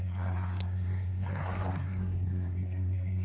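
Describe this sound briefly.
Boat motor running steadily, a constant low hum.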